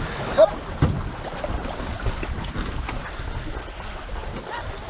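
Two-person racing canoe underway: paddle strokes about once a second and water washing along the hull, with wind on the microphone. A brief high-pitched chirp cuts in about half a second in.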